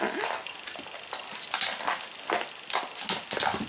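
Kittens mewing briefly at the start and again near the end, with light taps and scuffles of play on a wooden floor in between.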